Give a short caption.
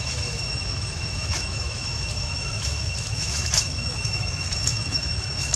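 Steady high-pitched insect drone, one unbroken whine, over a low rumble, with a few faint clicks scattered through.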